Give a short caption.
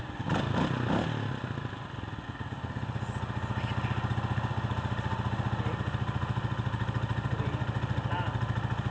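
Rusi motorcycle-with-sidecar (tricycle) engine catching and running.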